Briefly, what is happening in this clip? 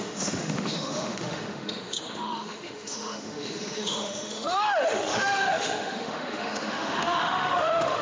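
Basketball game play in a large gym: the ball bouncing on the wooden court, with players calling out across the hall.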